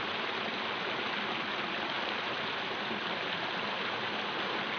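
A small stream cascading over rocks with an even, steady rush of white water.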